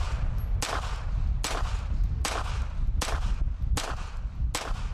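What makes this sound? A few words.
pistol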